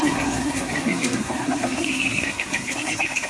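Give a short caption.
Waterbirds at a pond edge calling.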